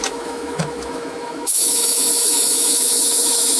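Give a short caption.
TIG welding arc hissing steadily, in two stretches.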